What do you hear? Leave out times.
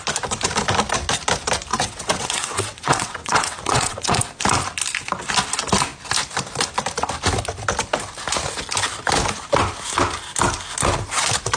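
Paper dragon puppet's jaws worked open and shut, a fast, irregular run of dry paper clacks and taps.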